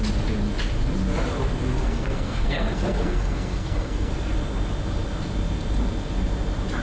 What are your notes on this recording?
bankautomat, kontoauszugdrucker und kundenbetrieb, morgens, soundmap nrw: social ambiences/ listen to the people - in & outdoor nearfield recording